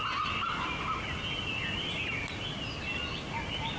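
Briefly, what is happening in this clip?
Dawn chorus of many birds calling at once: a faint, dense, steady mix of short high chirps and calls, with a few sharp clicks.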